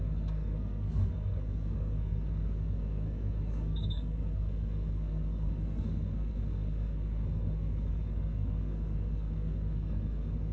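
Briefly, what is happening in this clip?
Komatsu PC210 excavator's diesel engine idling steadily, heard from inside the cab.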